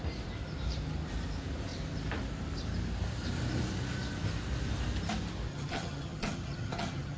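Steady low rumble of street traffic. In the second half come five sharp clicks, about half a second apart.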